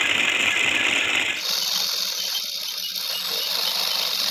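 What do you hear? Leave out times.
Sewing machine stitching a seam along a strip of black fabric, running fast and steadily.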